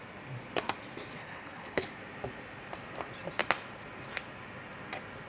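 Scattered light clicks and taps of a thin laser-cut plywood sheet being handled as its cut-out pieces are pushed free, about a dozen irregular small knocks.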